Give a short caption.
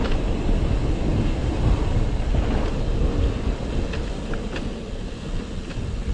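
An electric mountain bike ridden over rough, stony trail: wind rumbling on the microphone, tyres crunching and the bike rattling with many small knocks.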